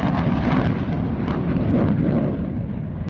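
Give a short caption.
Fighter jet flying past, its jet engine noise a loud, steady rush.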